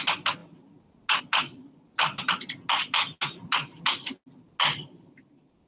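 Marker writing on a board: about fifteen short, quick strokes, stopping nearly five seconds in.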